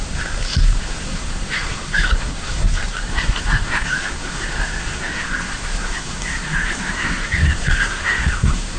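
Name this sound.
goose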